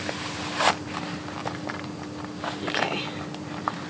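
Handling of glossy red Pleaser knee-high platform boots as they are adjusted on the feet: brief rustling swishes, the loudest about a second in, with small clicks, over a faint steady hum.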